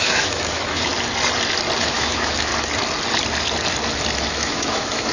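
Petrol pouring steadily from a plastic jerrycan through a plastic funnel into a portable generator's fuel tank.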